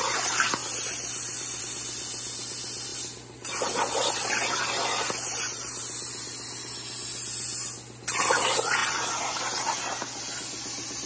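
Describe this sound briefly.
Hypertherm 65XP plasma cutter torch hissing as it cuts sheet metal on a CNC plasma table.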